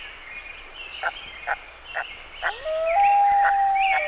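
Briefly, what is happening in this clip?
Common loons calling on a lake at night.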